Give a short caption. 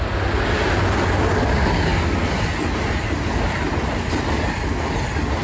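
Amtrak passenger train passing at speed on the nearest track.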